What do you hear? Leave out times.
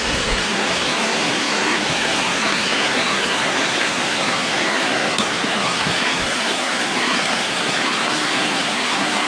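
Mountain stream rushing steadily.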